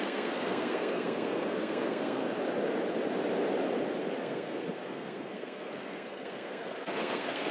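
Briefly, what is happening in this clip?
Surf washing in and out across shallow water at the shoreline.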